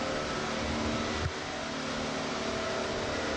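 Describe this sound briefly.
Steady machinery drone running at a constant speed: a hum with several fixed pitches over a hiss.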